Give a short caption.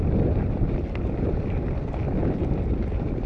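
Steady wind noise buffeting the microphone of a camera carried on a bicycle while riding, a continuous low rush with no distinct events.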